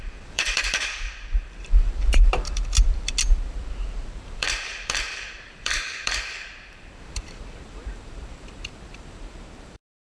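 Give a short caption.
Semi-automatic pistol shots fired mostly in quick pairs, around sixteen sharp cracks in all, each with a brief echoing tail, with a few lighter clicks between the strings.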